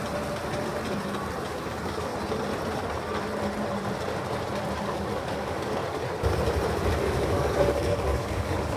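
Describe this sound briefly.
A 7mm-scale model train running along the layout's track.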